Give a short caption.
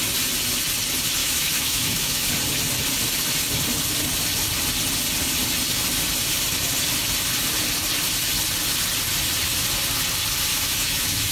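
Simulated thunderstorm: a steady rain-like hiss over a low, uneven rumble, with no distinct thunderclaps.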